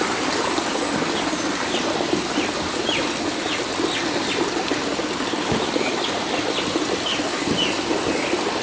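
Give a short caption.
Steady trickling and splashing of water in a pond crowded with swimming turtles, with no break or change in level.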